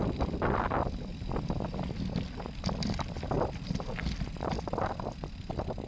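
Mountain bike rolling over a gravel dirt track: tyre noise with scattered small clicks and rattles from the bike, and wind buffeting the camera microphone in gusts, strongest about half a second in.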